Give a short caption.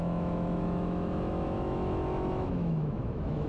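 Peugeot 106 Quicksilver's four-cylinder engine heard from inside the cabin under hard acceleration.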